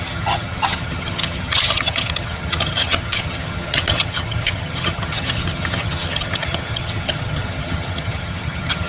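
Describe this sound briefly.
Football trading cards being handled and slid against one another in a stack, giving scattered light clicks and scrapes, over a steady low hum.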